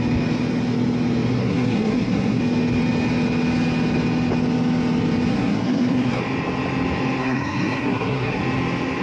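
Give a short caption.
Twin Yamaha 200 hp four-stroke outboard motors running at speed, a steady engine drone over the rush of water and spray from the wake.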